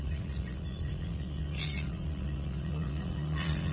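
Steady low hum of a motor vehicle engine running, with two brief soft hissing noises, about two seconds in and again near the end.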